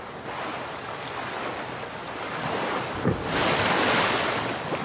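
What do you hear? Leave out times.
Sea and wind noise on the microphone, swelling and fading, with two sharp thumps.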